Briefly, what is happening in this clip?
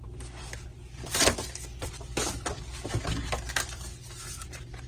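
Paper cards being handled: a few brief rustles and taps of cardstock.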